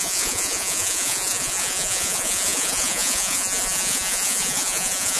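Fountain jets splashing down into a pond: a steady rush of falling water.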